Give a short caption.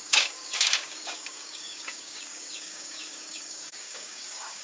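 A knife chopping on a wooden log block.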